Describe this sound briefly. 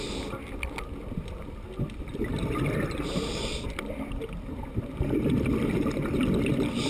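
Scuba diver breathing through a regulator underwater.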